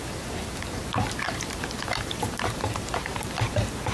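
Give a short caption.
Wire balloon whisk beating a thick mascarpone cream in a glass bowl, its wires clicking and tapping against the glass in an irregular run of sharp ticks.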